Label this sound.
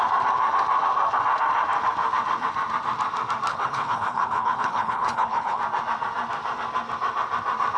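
model locomotive sound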